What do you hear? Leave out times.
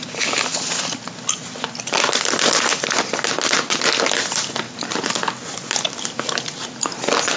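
Plastic wrapping of a sticker pack crinkling and crackling as it is handled close to the microphone.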